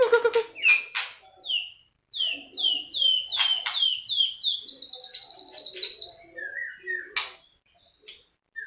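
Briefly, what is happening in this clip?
White-rumped shama singing.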